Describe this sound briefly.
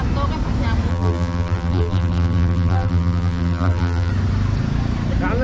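Steady low hum of vehicle engines in street traffic, under scattered voices of people talking nearby.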